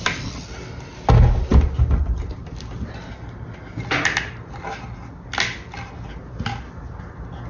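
A single dull thud about one and a half seconds in, then scattered light knocks and clicks as a small white wooden shadow-box frame is picked up and turned over in the hands.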